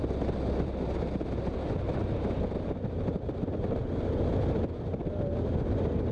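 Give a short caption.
Loud, steady wind rumble on an exposed helmet-mounted microphone on a Honda CTX1300 motorcycle riding at speed, with a low steady hum beneath. The modular helmet's chin bar is raised, which the rider takes to be the cause of the wind noise.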